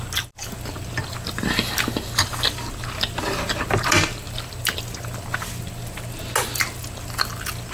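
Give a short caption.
Close-miked chewing of a mouthful of Indomie Mi Goreng instant noodles.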